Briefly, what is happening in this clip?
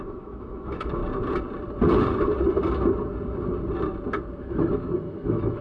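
Tram cab running along its tracks with rattles and clicks.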